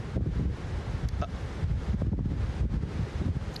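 Gusty wind buffeting the microphone: a low rumble that rises and falls and grows stronger about half a second in. A man's voice starts right at the end.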